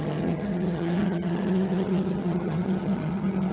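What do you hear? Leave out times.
Dirt-track stock car engines running hard around the oval.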